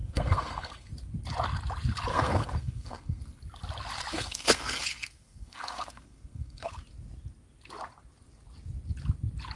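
Hands splashing and sloshing in shallow muddy water, in irregular bursts, with a single sharp click a little before the middle.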